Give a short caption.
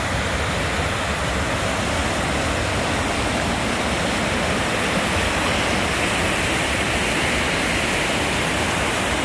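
Floodwater of the River Des Peres rushing and churning through its concrete channel, a loud steady noise of water at flood flow.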